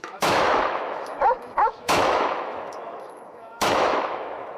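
Semi-automatic pistol fired four times, slow single shots about 1.7 seconds apart, each shot echoing and dying away over more than a second; the fourth comes at the very end.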